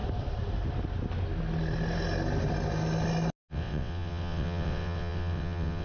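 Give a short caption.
A 4x4 driving along a track: a steady engine drone with road and rattle noise.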